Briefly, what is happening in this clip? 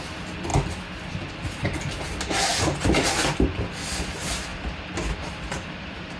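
Corrugated cardboard box being handled and opened: a couple of knocks as it is set against the table.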